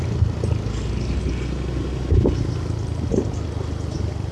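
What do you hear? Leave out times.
Motorcycle on the move, heard from the rider's seat: a steady low engine and road rumble with a few short knocks from bumps.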